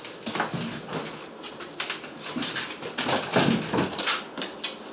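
Young American pit bull terrier moving around on a vinyl kitchen floor: scattered light clicks and taps of claws and paws, with a louder low thump or huff about three and a half seconds in.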